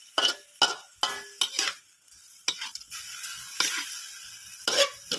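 Metal ladle scraping and clanking against a large metal wok in irregular strokes as diced pork and holy basil are stir-fried, with sizzling between the strokes.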